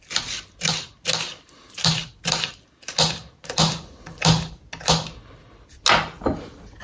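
Kitchen knife chopping a red bell pepper on a bamboo cutting board: a dozen or so sharp knocks of the blade on the board, about two a second, stopping about six seconds in.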